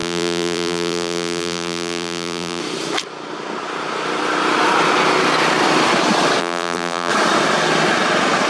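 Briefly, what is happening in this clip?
Outdoor background noise, a steady hiss with indistinct distant voices.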